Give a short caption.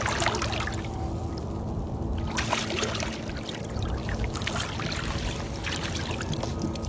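A hooked redfish thrashing and splashing at the surface beside the boat as it is played to the net, in two spells.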